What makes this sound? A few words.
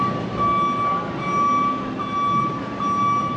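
tone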